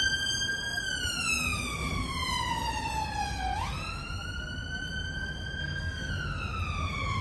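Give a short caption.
Ambulance siren sounding a slow wail: each cycle jumps up quickly, holds briefly.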